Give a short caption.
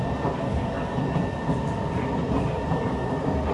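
Onboard running noise of a Kawasaki C151 metro train at speed: a steady rumble of wheels on rail.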